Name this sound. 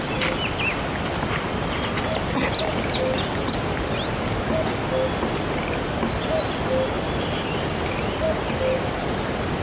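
birds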